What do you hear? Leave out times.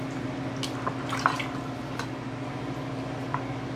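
A few light, sharp taps of a kitchen knife on a small cutting board, over a steady low electrical hum.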